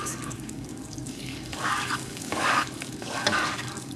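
A spatula stirring thick, creamy mushroom risotto in a frying pan, with a few scraping strokes in the second half, over the sizzle of the rice cooking in the pan.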